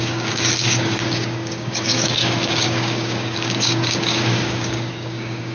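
Crinkling and rustling of a small plastic blind-bag toy packet being handled and torn open by hand, in short scattered bursts over a faint steady hum.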